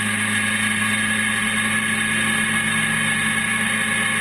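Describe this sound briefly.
Honda NC700X motorcycle's 670 cc parallel-twin engine running steadily while riding, heard from a camera mounted near the front wheel.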